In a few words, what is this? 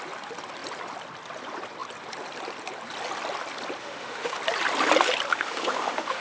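lake waves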